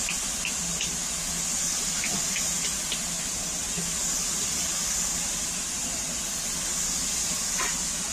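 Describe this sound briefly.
Compressed-air gravity-feed spray gun spraying paint onto a car bonnet.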